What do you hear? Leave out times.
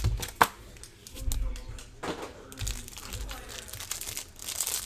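Plastic wrapper on a pack of football trading cards crinkling and tearing as it is pulled open by hand, with scattered clicks and taps from handling the pack.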